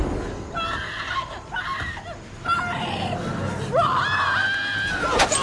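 A young woman screaming in terror: a few short frightened cries, then one long, high scream from about four seconds in.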